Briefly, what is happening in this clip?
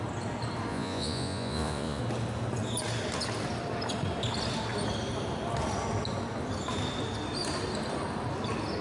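Badminton rally in a large, echoing indoor hall: sharp racket hits on the shuttlecock and footfalls on the wooden court, with short high squeaks scattered through.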